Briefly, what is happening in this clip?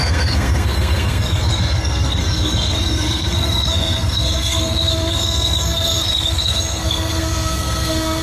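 Amtrak GE P42DC diesel locomotive rumbling past as the train pulls into the station, loudest as the locomotive goes by.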